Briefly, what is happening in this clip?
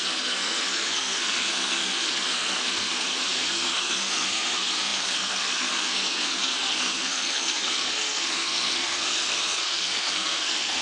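Hopper texture spray gun blowing compressed air as it sprays a textured concrete-look coating onto a wall: a loud, steady hiss with no break.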